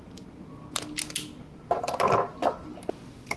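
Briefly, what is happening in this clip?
A handful of small sharp clicks and a brief rustle from handling a self-adjusting wire stripper and short lengths of stripped wire on a wooden bench.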